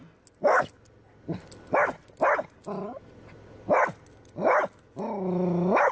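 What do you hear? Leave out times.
Small terrier barking in short, sharp barks, about six of them.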